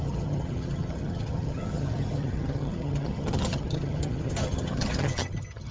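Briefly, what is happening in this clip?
Pickup truck running, heard from inside the cab.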